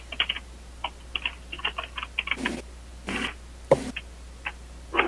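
Computer keyboard typing: quick, irregular runs of key clicks with a few louder strokes.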